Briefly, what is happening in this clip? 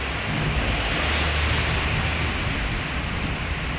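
Heavy rain pouring down steadily on the road.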